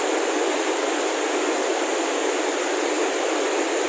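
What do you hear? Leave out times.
Rushing water of a rocky mountain stream cascading over boulders, a steady unbroken rush.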